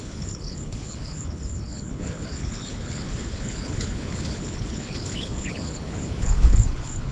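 Crickets chirring steadily in a high, finely pulsed trill over a low rumble, with a few faint higher chirps. A muffled low bump about six and a half seconds in is the loudest sound.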